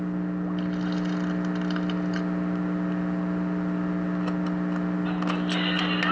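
Steady electrical hum from a spirit-box speaker, the hum the uploader heard come out of the box. There is a short burst of high hiss just after half a second in, and a cluster of clicks with a burst of static near the end.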